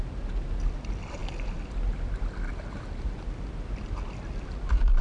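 Water lapping and trickling around a plastic kayak hull as it drifts, with small drips and splashes from the paddle. A short low rumble near the end.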